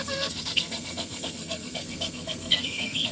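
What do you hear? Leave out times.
English bulldog panting in a steady run of quick breaths, with a few short high calls from chickens scattered through.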